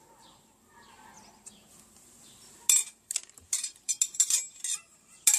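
Metal cake server cutting through a baked moussaka and scraping against the metal serving tray: a quick run of sharp scrapes and clinks starting about two and a half seconds in, with one last sharp clink near the end. Faint birdsong before that.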